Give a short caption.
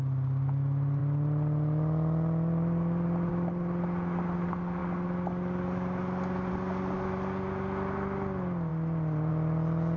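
Maserati GranTurismo 4.2-litre V8 through a SuperSprint exhaust, heard at the tailpipe while driving.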